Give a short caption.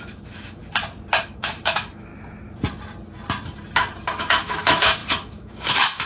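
AR-15 rifle parts being handled and fitted back together by hand: irregular sharp metallic clicks, snaps and knocks.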